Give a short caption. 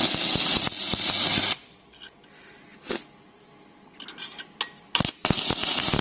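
Stick-welding arc from a DC inverter welding machine set to about 211 amps: a couple of short crackling bursts as the electrode is struck.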